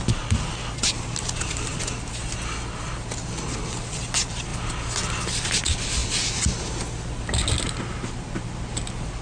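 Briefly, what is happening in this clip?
Trading cards being handled, flipped and set down on a table mat: scattered light clicks and taps over a steady low hum.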